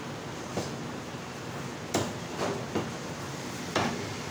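Butcher's cleaver chopping mutton on a round wooden chopping block: about six sharp, irregularly spaced chops over steady background noise.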